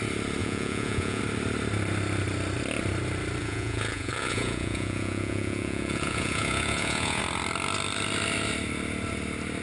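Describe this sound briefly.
RebelMaster pit bike engine running while being ridden, its pitch rising and falling with the throttle. Several sharp knocks and rattles come from the bike jolting over rough ground.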